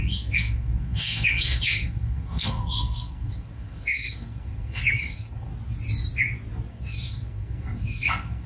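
Small birds chirping faintly: short high chirps, repeating every half second to a second. There is one sharp click a little under two and a half seconds in.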